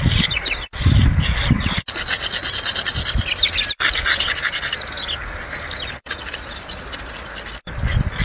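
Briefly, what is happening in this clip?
A drawing tool rubbing and scraping over a rough concrete road surface in a string of short clips, each cut off abruptly, with low rumbles in some stretches.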